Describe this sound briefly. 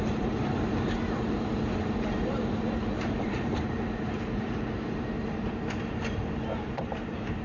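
Narrow-gauge passenger train hauled by a Lyd2 diesel locomotive rolling past and moving away, fading steadily. A steady low engine note runs under the rumble and light clicking of the wheels on the rails.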